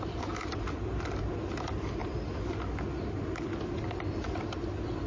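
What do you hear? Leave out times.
Light, irregular clicks and taps of a hard plastic toy ice-cream car being handled and turned over in the hands.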